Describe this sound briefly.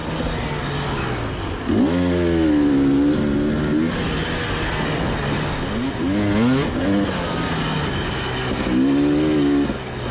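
Husqvarna TE300i two-stroke dirt bike engine revving up and down as the throttle is opened and closed, its pitch rising and falling over and over.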